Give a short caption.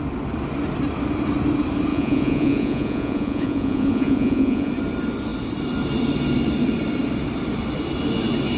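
Alstom Citadis trams running on street track.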